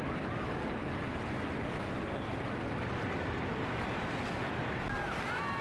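Steady rush of choppy river water and boat wash, with wind buffeting the microphone. Near the end a drawn-out high-pitched call sounds over it.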